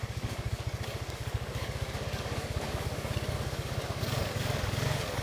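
Honda Foreman Rubicon 500 ATV's single-cylinder four-stroke engine running under way with a steady low throb. The throb swells for about a second near the end.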